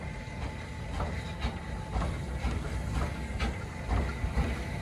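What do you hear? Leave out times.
Southern Railway S15 class 4-6-0 steam locomotive No. 847 pulling away, its exhaust chuffs coming steadily faster and louder, with steam hissing from its open cylinder drain cocks.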